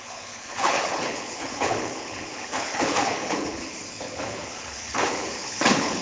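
RC banger cars driving on carpet, with a series of sudden clattering bangs roughly a second apart as they crash into each other and the wooden track barriers.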